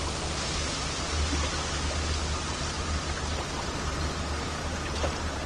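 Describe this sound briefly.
Large cruise ship passing close: a steady rushing hiss over a low, pulsing hum from its machinery.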